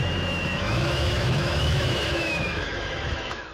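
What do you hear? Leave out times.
White electric hand mixer running, its beaters working through thick brownie batter in a glass bowl; the motor whine dips and rises as the beaters labour.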